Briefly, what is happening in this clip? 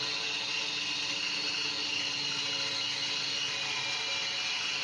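Handheld electric power tool running steadily while pressed against a metal part: a continuous whir with a high hiss and no change in speed.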